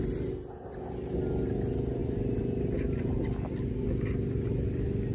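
An engine running steadily, its level dipping briefly about a second in and then holding steady.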